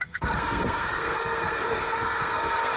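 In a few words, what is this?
tractor engine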